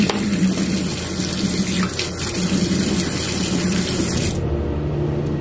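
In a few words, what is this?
faucet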